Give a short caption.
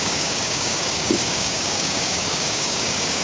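Waterfall and cascading stream water falling over rocks: a loud, steady rush of water.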